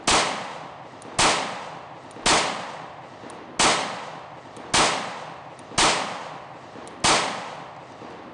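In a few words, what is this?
pistol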